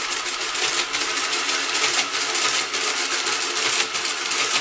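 Madas Model 20LZVG electromechanical calculator running an automatic division: its electric motor drives a fast, continuous clatter of cycling gears as it subtracts over and over, with the carriage stepping along from column to column.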